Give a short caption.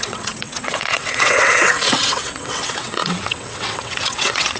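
Whole roasted duck being torn apart by hand and eaten: the crisp skin crackles and the meat tears, with many scattered sharp clicks and several short rustling bursts of tearing.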